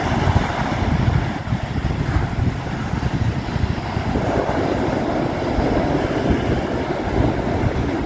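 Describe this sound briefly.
Sea surf breaking and washing up on the shore in slow swells, with wind rumbling on the microphone.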